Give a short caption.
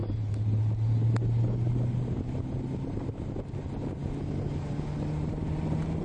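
Honda S2000's four-cylinder engine heard from the open-top cabin under hard acceleration on track. The revs climb and drop repeatedly with each pull and gearshift.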